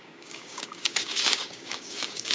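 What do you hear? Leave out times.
Plastic parts of a Transformers action figure clicking and rattling as it is twisted by hand from robot into car mode.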